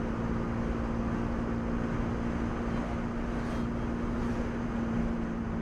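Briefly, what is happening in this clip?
KTM Duke 200's single-cylinder engine running at a steady cruise.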